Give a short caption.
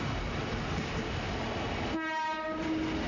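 Electric commuter multiple-unit trains running past close by on the track, a steady loud rumble of wheels on rail.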